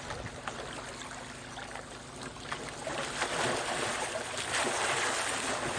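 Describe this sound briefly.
Splashing and sloshing water from a long, slicey freestyle kayak doing repeated cartwheels, its bow and stern driving down into the water with paddle strokes.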